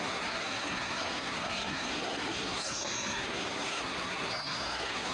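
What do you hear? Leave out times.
A freight train of gondola cars rolling steadily past, its wheels clattering over the rail joints.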